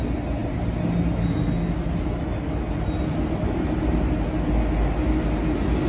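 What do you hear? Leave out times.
Deutsche Bahn ICE electric high-speed train moving along an underground station platform.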